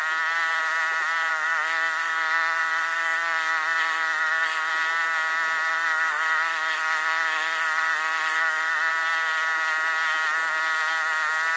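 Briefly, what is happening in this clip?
Small boat engine running at a steady speed with a buzzing drone, its pitch wavering only slightly.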